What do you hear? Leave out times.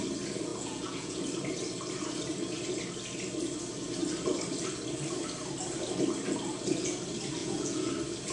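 Steady running, trickling water, even and unbroken, with fine crackles throughout.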